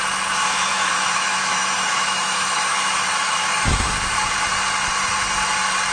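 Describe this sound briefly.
Manual metal lathe running with a steady whine while turning a steel shaft.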